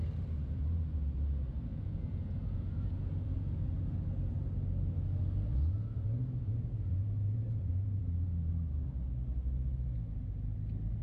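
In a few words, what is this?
car engine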